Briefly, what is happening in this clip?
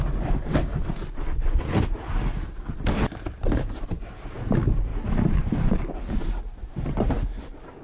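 A truck cab's molded floor carpet with its felt backing pad being pulled up and worked out by hand: irregular scraping and rustling with frequent knocks and bumps.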